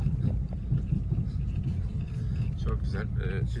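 Car driving slowly over the rough ground of a ploughed field, heard from inside the cabin: a steady low rumble of engine and tyres.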